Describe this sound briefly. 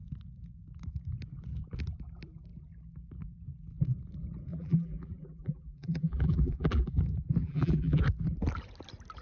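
Muffled underwater water sound from a submerged camera while snorkelling: sloshing and gurgling with scattered sharp clicks.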